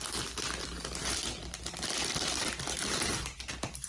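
Packaging crinkling as it is handled and opened, in uneven rustles with the loudest flurry about two seconds in.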